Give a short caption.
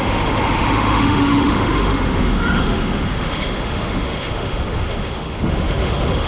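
City street traffic: cars driving past on a multi-lane road over a steady low rumble.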